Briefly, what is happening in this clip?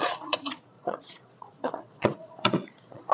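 Metal spoon clinking and scraping on a plate as the last of the chatpate is scooped up, mixed with close-miked chewing of the crunchy puffed-rice snack: a rapid run of sharp clicks and crackles.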